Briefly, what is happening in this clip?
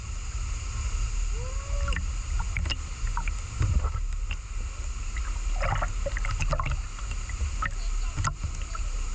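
Rushing river water close to the microphone, steady and loud, with scattered small knocks.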